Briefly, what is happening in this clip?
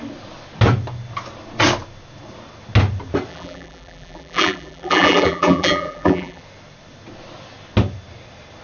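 Rummaging among kitchen utensils and dishes: bursts of clattering and rattling, with single sharp knocks scattered through it.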